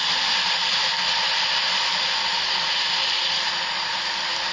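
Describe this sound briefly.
Arctic Cat ZR 6000 El Tigre snowmobile under way across snow, its two-stroke engine and track running under a steady rushing of wind and machine noise.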